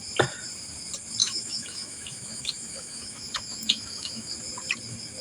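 Steady high-pitched chorus of crickets, with a handful of faint, short crunches from crisp fried chips being chewed.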